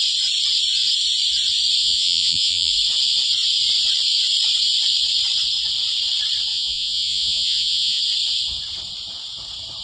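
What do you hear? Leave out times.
A dense, steady, high-pitched twittering chorus from a flock of aviary finches, Gouldian finches among them, feeding at a seed dish.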